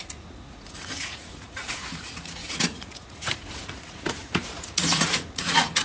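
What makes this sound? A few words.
titanium grill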